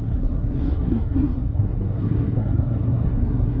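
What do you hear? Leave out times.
ATV engine running under way, loud and continuous, its pitch rising and falling as the throttle changes.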